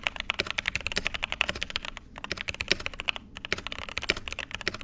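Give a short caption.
Fast typing on a tape-modded GK75 mechanical keyboard with JWIC Ice White linear switches: a dense, continuous run of keystrokes, broken by a few short pauses.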